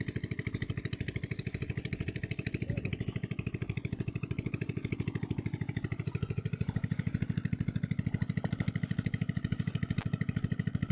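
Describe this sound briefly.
A small engine running steadily.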